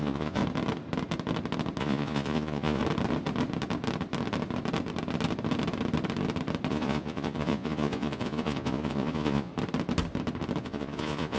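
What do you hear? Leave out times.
A dense barrage of aerial firework shells bursting in rapid succession.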